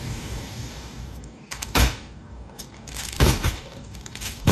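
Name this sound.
package handling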